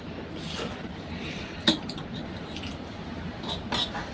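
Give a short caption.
Forks clinking and scraping on stainless steel plates of noodles, with wet slurping and chewing between.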